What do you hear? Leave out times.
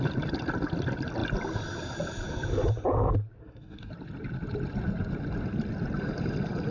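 Scuba diver breathing through a regulator underwater: a hiss on each inhale.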